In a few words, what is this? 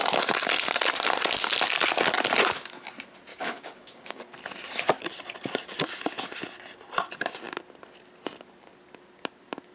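booster pack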